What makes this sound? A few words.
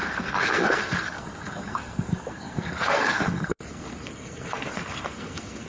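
water splashing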